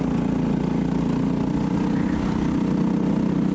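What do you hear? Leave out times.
Briggs & Stratton LO206 single-cylinder four-stroke kart engine running at race pace, its pitch dropping several times as it slows for corners and climbing again along the straights.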